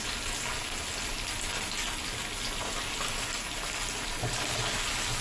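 Small anchovies (netholi) frying in hot oil: a steady sizzling hiss with small scattered crackles.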